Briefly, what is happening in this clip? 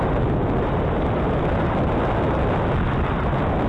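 Loud, steady wind noise buffeting the microphone of a bike-mounted camera as the bicycle moves at speed along a tarmac lane.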